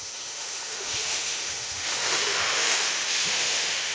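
Small waves washing in over a pebble shore and the shallow water, swelling about two seconds in and easing off near the end.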